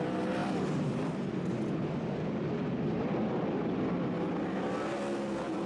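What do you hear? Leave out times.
A pack of winged 410 sprint cars racing on a dirt oval, several methanol-burning V8 engines revving up and down through the turns.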